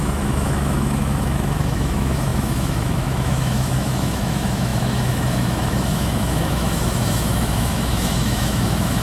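Medical helicopter's turbine engines and rotor running steadily while it sits on the helipad after landing, a loud even drone. It cuts off suddenly near the end.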